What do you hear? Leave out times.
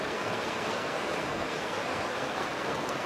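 Shallow river water running and rippling over stones at the bank, a steady rushing noise.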